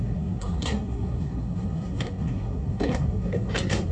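Light metal clicks and taps as the side cover is worked off the engine case, a few near the start and a cluster in the last second, over a steady low hum.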